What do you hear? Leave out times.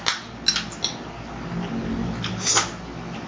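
Metal spoon stirring vegetables in a soup pot: scattered clinks and scrapes.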